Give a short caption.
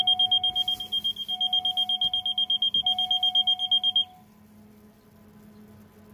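Aircraft cockpit warning alarm.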